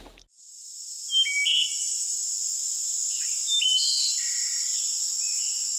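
Steady high-pitched insect drone, with a few short bird chirps over it, the loudest about a second and a half and four seconds in.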